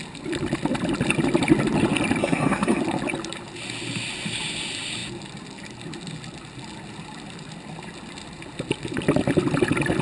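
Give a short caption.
Scuba diver's regulator underwater.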